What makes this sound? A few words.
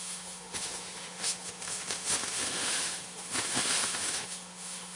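wood shavings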